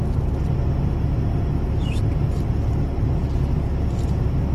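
Steady low rumble of outdoor background noise, with a faint short chirp about two seconds in.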